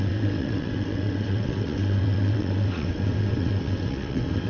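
Steady low hum and air rush inside a Mitsubishi Nexiez-MR machine-room traction elevator car travelling downward between floors.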